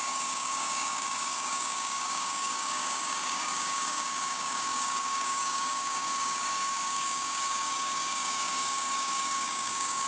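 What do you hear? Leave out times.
Turbine engine of a large RC scale Sikorsky S-64F Skycrane model helicopter running steadily as it hovers: a high, steady whine over a loud hiss.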